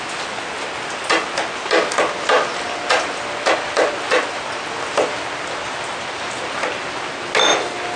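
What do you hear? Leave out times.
A knife stabbing repeatedly through a fully charged lithium polymer pouch cell into a wooden workbench: sharp, irregular knocks.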